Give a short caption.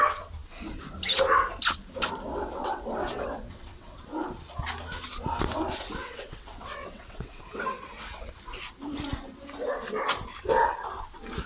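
Dogs making short, irregular vocal sounds, with scattered sharp clicks and rustles.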